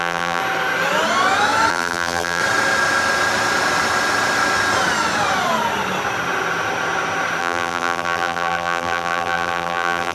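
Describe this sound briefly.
Colchester Triumph 2500 centre lathe running under power with a steady whine from its drive.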